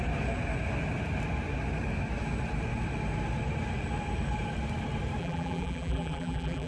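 SMRT CT251 metro train pulling into an underground platform behind platform screen doors: a steady running rumble, with a faint motor whine slowly falling in pitch as it slows.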